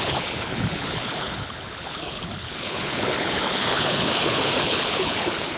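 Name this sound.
lake waves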